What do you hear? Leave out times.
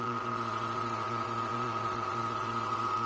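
Pondmaster AP-20 diaphragm air pump running with its cover off, a steady electric buzzing hum. It has just been rebuilt with new diaphragms and is pumping air freely from both sides with no hoses attached.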